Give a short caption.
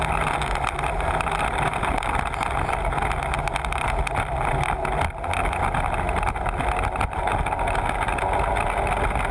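Sea-Doo personal watercraft running at speed: a steady mix of engine noise and rushing water and spray, picked up close to the front of the hull, with a couple of brief dips.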